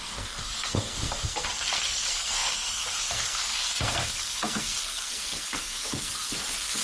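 Rainbow trout fillets sizzling steadily in a nonstick frying pan, with scattered clicks and taps from metal tongs turning them in the pan.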